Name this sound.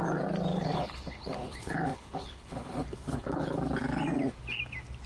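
puppy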